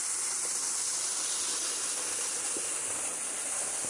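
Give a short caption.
Waterfall pouring down a rock face.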